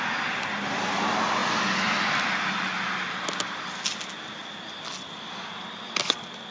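A road vehicle passing, its road noise swelling to a peak about one and a half seconds in and then fading away. Behind it runs a steady high-pitched insect trill, and there are a few sharp clicks of the phone being handled.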